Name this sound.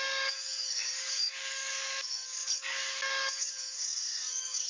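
saw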